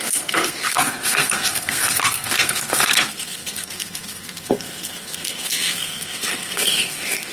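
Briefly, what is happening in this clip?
Metal hand tools and loosened motorcycle parts clicking and clinking during disassembly.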